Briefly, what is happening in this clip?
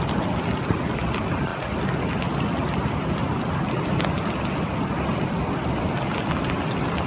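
Steady rain falling on open water, over the even rush of a flowing river, with fine scattered drop ticks.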